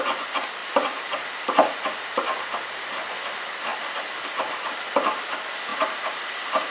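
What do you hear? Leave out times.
Santoku kitchen knife mincing parsley on a wooden cutting board.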